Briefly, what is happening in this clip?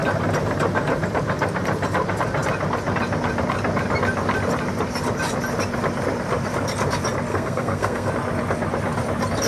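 Hydraulic excavator's diesel engine running steadily, with frequent knocks and rattles from the machine working.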